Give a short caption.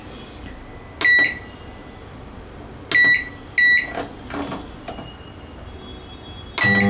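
Microwave oven being set: a few scattered clicks and knocks.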